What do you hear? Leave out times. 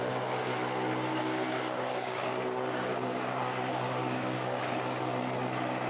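50-litre bowl cutter running steadily, its knives chopping chicken meat, fat and skin into a fine emulsion as the bowl turns.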